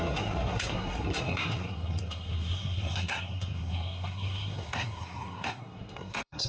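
A butcher's cleaver chopping a desi chicken on a wooden stump chopping block: about eight sharp, irregular chops over a steady low background rumble.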